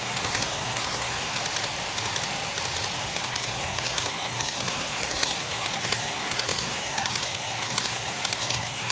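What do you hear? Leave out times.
HO-scale model freight cars rolling along the track: a steady rush of small metal wheels with rapid, dense clicking over the rail joints.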